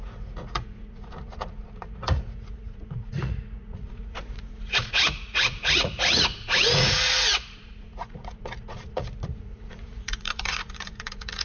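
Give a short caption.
Power drill run in a series of short trigger pulls.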